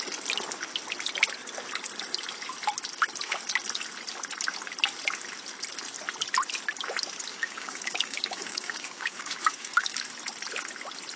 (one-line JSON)
{"title": "1/the weeps rock - sile little creek", "date": "2009-12-01 12:50:00", "latitude": "41.17", "longitude": "29.63", "altitude": "6", "timezone": "Europe/Istanbul"}